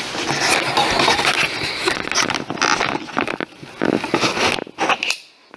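Handling noise as the camera is picked up and moved: irregular clicks, taps and rubbing. It drops almost to silence for a moment about five seconds in.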